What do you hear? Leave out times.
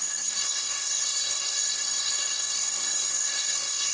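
Dremel 4000 rotary tool running at high speed with a grinding bit held against a steel garden tool's edge to sharpen it. It makes a steady high whine over a scraping grind.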